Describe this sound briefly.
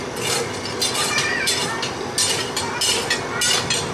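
Steel fire iron scraping and clinking against coal and firebars in the firebox of a miniature coal-fired steam locomotive as the fire is raked across the grate.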